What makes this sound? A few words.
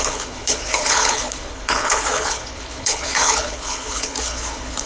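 stirring spatula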